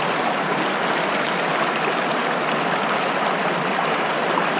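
Small, shallow creek running over stones: a steady rush of water.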